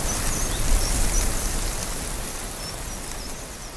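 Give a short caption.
Coastal ambience.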